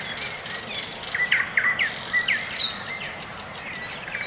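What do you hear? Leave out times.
Birds singing, with many chirps and fast trills of repeated notes, overlapping throughout.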